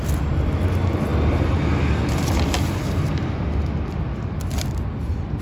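City road traffic: a steady low rumble with a vehicle passing, swelling about a second or two in and fading after, and a few light clicks over it.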